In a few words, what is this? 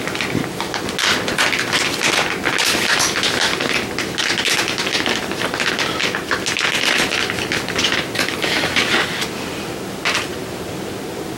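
plastic bag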